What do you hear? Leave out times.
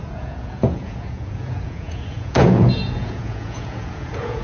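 Chinese cleaver chopping through king crab shell and meat onto a thick plastic cutting board.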